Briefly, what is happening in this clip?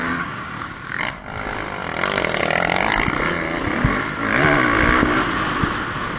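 Four-stroke single-cylinder engine of a Honda CRF450 motocross bike, ridden hard on a dirt track and heard from a helmet camera.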